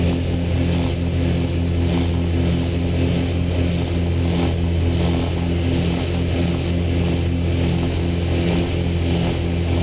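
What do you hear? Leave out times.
Steady drone of a Piper PA-34 Seneca II's piston engines and propellers heard inside the cockpit in flight, a deep hum with a constant low pitch.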